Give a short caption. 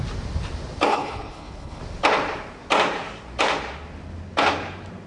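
Hammer striking metal: nine sharp blows, each with a short ring.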